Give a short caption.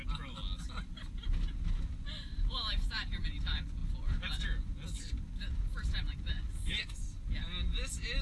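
Steady low rumble of road and engine noise inside the cab of a moving truck, with people talking over it.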